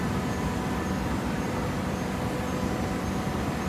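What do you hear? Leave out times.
Horizontal hydraulic baler running: a steady mechanical hum with several faint whining tones held throughout.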